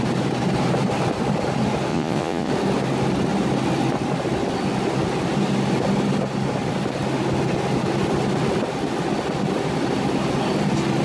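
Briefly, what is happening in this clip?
Light single-engine airplane's piston engine and propeller droning steadily in the cockpit on approach to landing.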